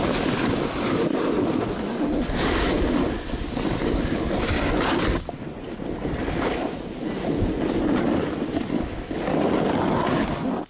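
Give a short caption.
Snowboard edge scraping and sliding over snow in repeated surges, with wind buffeting the microphone.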